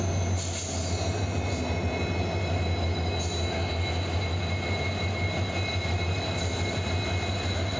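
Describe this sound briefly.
Two WDG4 diesel-electric locomotives in multiple pass close by, their two-stroke EMD 710 engines giving a deep, steady drone.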